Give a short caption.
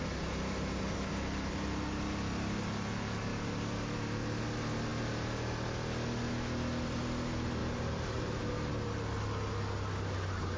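Bandolero race car engine running steadily at racing speed, loud and unbroken, its pitch shifting slightly a couple of times.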